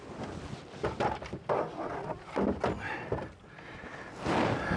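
Several separate knocks and thuds in a small enclosed space, about a second in and again around two to three seconds in, followed by a short rustle near the end.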